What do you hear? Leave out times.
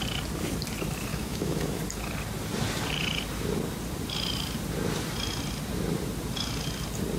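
Domestic cat purring, faint and close, the rumble swelling and easing in a steady rhythm with a soft breathy hiss on each cycle.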